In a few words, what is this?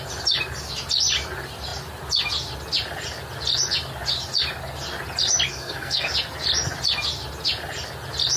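bird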